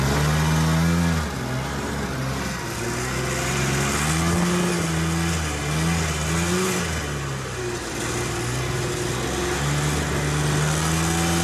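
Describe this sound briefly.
1970s John Deere snowmobile two-stroke engine running at a steady speed.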